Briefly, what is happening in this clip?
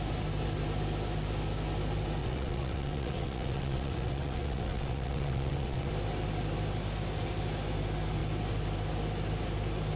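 Cessna 172's piston engine and propeller running steadily, a constant low drone heard from inside the cockpit, on the approach to land.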